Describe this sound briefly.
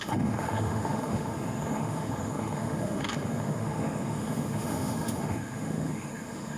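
A boat's motor idling with a steady low rumble, under a thin high drone of insects.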